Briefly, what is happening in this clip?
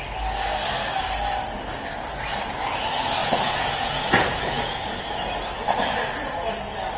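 Radio-controlled short course trucks racing on a dirt track: a steady mix of small motors and tyres on dirt.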